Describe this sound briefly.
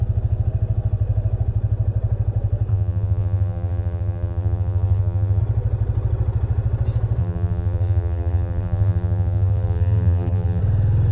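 Yamaha FZS25 motorcycle's single-cylinder engine running steadily while riding on the road, mixed with wind and tyre noise.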